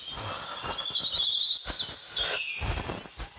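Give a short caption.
Several birds chirping and calling, with short repeated notes and quick whistled sweeps, and a few sharp clicks or rustles between them.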